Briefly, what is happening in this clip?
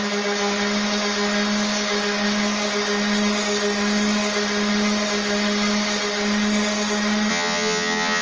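Old Ryobi random orbit sander switched on.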